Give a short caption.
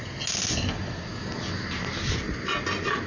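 Aluminium pressure cooker set down on a stove grate.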